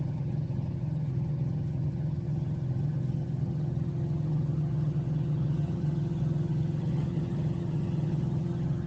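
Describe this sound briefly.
Small-block Chevy V8 of a pro street Camaro running loud and steady while cruising, heard from inside the cabin.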